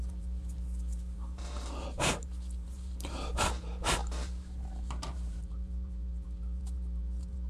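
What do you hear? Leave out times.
Steady mains hum.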